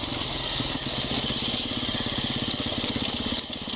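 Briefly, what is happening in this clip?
Off-road dirt bike engine running as the bike rides a rough, rocky trail, its pitch rising and falling with the throttle, with scattered knocks and clatter.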